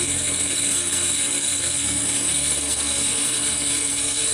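TIG welding arc on 304 stainless steel tubing, a steady hiss with low humming tones underneath.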